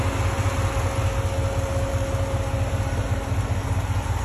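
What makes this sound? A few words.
truck engine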